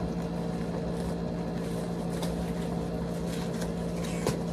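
Steady electrical hum of a fan or similar small motor, under faint rustling as plastic bubble-wrap packaging and cardboard helmet boxes are handled. One sharp snap about four and a half seconds in.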